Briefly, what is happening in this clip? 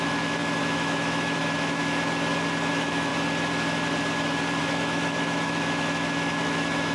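Steady drone of a shop-vac motor running on a bucket bee vacuum, with a high whine over a low hum and no change throughout. A Honda portable generator powering it runs alongside.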